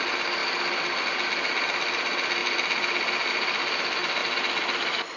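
Kearney & Trecker horizontal milling machine running, its face-milling cutter taking a light pass across a bronze bearing casting: a steady machining noise with a faint steady hum. About five seconds in the level drops abruptly and stays lower.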